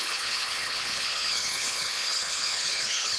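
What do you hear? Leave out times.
Compact cordless drill pre-drilling anchor holes in a wall.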